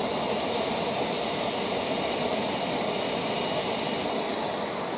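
Home-built Kamps gas turbine running steadily on kerosene: a continuous rushing noise with several high-pitched, steady whine tones above it.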